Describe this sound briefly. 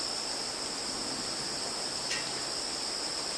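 Crickets singing, a steady high two-pitched trill that holds without a break.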